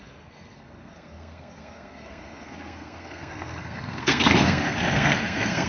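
A light aircraft's engine and rushing air growing steadily louder as it dives toward the ground, then a sudden loud crash about four seconds in as it hits the ground, the noise of the impact lasting about two seconds.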